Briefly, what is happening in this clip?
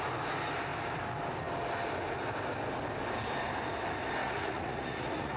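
Boeing 737's CFM56 turbofan engines at takeoff power on a wet runway: a loud, steady jet noise with whining fan tones that fade as the aircraft accelerates away.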